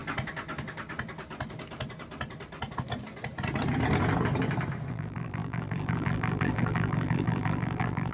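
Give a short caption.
Nissan 2500 cc marine diesel cranked on its starter.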